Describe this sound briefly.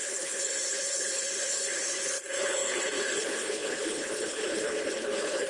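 John Deere 9500 combine harvester running steadily, with a constant mechanical whine and hiss.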